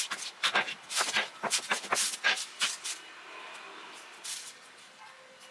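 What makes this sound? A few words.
plastic sheet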